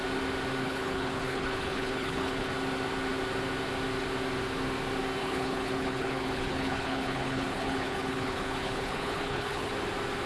Walking down and opening the doors to the generator room of the dam. The sound of the engines and SEO engineer Mr. Schuhmacher explaining that there is no machine active by the time to generate electricity.
Vianden, Damm, Maschinenraum
Hinuntergehend und die Türen des Motorenraums des Dammes öffnend. Das Geräusch von Maschinen und SEO-Mechaniker Herr Schuhmacher erklärt, dass gegenwärtig keine Maschine zur Energieerzeugung aktiv ist.
Vianden, Mur du barrage, salle des transformateurs
Descente et ouverture des portes qui mènent à la salle des générateurs du barrage. Le bruit des moteurs et M. Schuhmacher, l’ingénieur de SEO, expliquant qu’aucune machine n’est actuellement en train de produire de l’électricité.